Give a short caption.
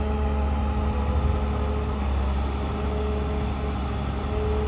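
Caterpillar M322D MH wheeled material handler's diesel engine running at a steady, even speed with a deep hum, under a steady whine as its hydraulic outriggers are lowered.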